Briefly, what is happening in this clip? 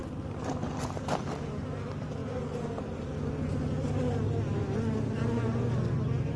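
Honey bees from an open hive buzzing in a steady, even hum, the sound of a calm colony.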